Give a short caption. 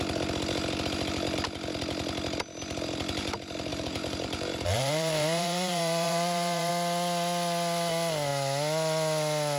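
Stihl MS462 two-stroke chainsaw with a ripping chain on a long bar cutting lengthwise along the grain of a white fir log at full throttle, its pitch wavering as the chain loads in the cut.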